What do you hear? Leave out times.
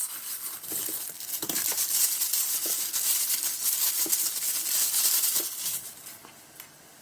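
Small clicks and taps of plastic parts handled in polystyrene packing.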